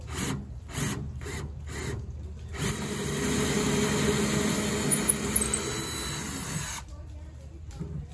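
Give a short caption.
Cordless drill working into a redwood 2x4 frame.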